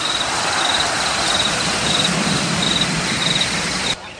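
Crickets chirping at an even pace, about two to three short trilled chirps a second, over a steady hiss of insect noise; it cuts off suddenly near the end.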